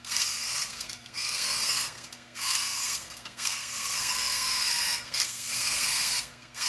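LEGO Technic remote-controlled car with a large Power Functions motor driving through a plastic gearbox of ten differentials, whirring and grinding in about six short runs as the car drives forward and back. The pitch of the whir rises and falls within the runs.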